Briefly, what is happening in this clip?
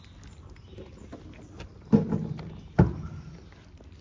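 Stray cats and kittens eating wet food from plastic trays: small clicks, chewing and tray knocks.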